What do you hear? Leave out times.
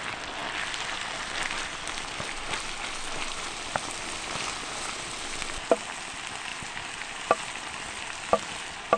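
Minced beef and chopped tomatoes sizzling in a frying pan over a wood fire: a steady hiss with scattered sharp pops.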